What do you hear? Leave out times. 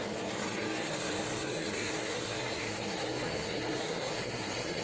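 An excavator's engine running steadily at a constant pitch.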